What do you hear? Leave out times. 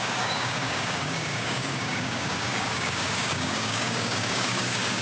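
Busy city road traffic: a steady mix of car, bus and truck engines running and passing.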